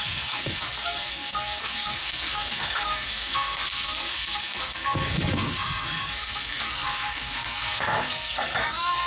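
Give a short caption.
Small potatoes and sliced onion sizzling in olive oil in a frying pan, stirred with a wooden spatula, with occasional knocks of the spatula and vegetables against the pan.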